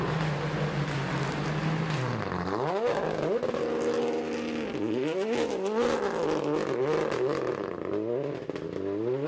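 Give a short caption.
Rally car engines at full throttle, the engine note climbing and dropping back again and again as the car accelerates and changes gear.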